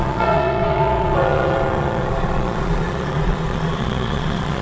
Place de Paris, Vaise - Lyon 9e, France - Cloche de lAnnonciation Lyon Vaise
Volée de cloche de l'église de l'Annociation, Vaise, Lyon 9e arrondissement
5 February 2018, 10:38